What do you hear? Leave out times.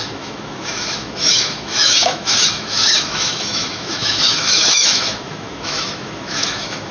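Dynamixel AX-12A servos whirring in a string of short, high-pitched, irregular bursts as they drive a robot's head up and down, side to side and through its tilt and eye movements together.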